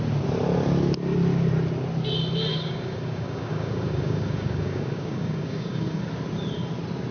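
A motor engine hums steadily and low, loudest in the first three seconds. A sharp click comes about a second in, and a brief high chirp follows about two and a half seconds in.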